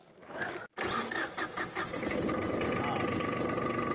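Two-cylinder 724cc diesel tractor engine being started on a lithium battery: about a second in the starter cranks it briefly, and the engine fires and settles into a steady run. It starts quickly and easily, 'like a champ', now that the battery is wired straight to the terminals instead of through jumper cables.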